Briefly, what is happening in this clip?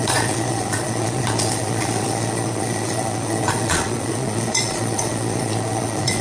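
Metal spoon clinking against ceramic bowls and plates during a meal: about a dozen sharp clinks at irregular intervals.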